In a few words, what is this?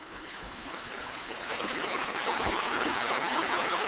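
running water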